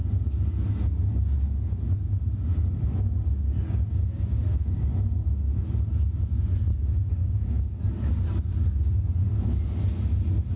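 A steady low rumble with no speech, heavy in the bass, with a few faint clicks over it.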